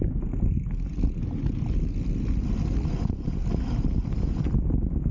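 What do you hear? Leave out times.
Wind buffeting the camera microphone over the rumble and rattle of a mountain bike rolling over a dirt trail, with scattered clicks from bumps.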